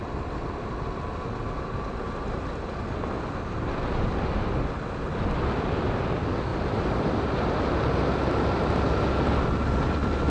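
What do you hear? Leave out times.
Motorcycle engine running on the move, with heavy wind rumble on the microphone.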